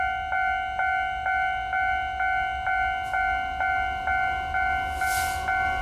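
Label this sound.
level crossing bell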